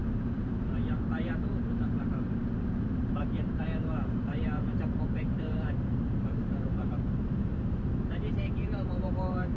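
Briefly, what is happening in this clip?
Scania truck's diesel engine droning steadily inside the cab while driving on the road.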